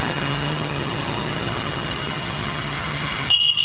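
Steady road traffic noise with a low engine hum, then two short high-pitched vehicle horn toots about three and a half seconds in.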